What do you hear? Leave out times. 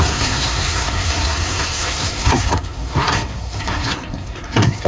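Water running and splashing in a steel sink while a sponge scrubs a Yoshikawa Cook-Pal titanium wok, with frequent short knocks and scrapes of the wok being handled.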